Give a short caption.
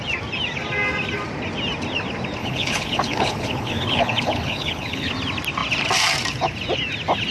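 A brood of chicks peeping continuously, a rapid overlapping run of short, high, falling chirps, with a hen's low clucks mixed in, while they feed.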